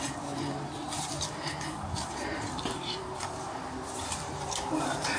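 A garden fork working into soil and roots, faint: a scatter of small scrapes, ticks and cracks.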